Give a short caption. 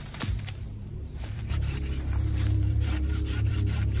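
Hand saw cutting firewood, with steady back-and-forth strokes through the wood and a few sharp knocks.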